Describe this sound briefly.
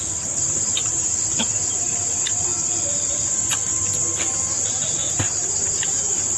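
Steady insect chorus, a continuous high-pitched shrill trill typical of crickets in an open field.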